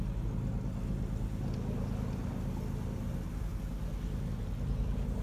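A boat's engine running steadily while the boat is under way, a low, even drone.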